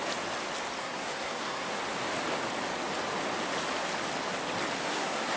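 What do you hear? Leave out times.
Small sea waves washing and splashing against a rocky shore as the tide comes in.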